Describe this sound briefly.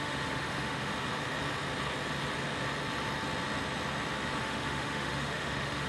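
A compressor running steadily: a constant machine noise with a low hum and a thin high whine that never change.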